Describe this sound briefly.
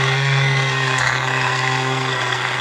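Cox .049 model engine run as a diesel, turning a mini generator steadily.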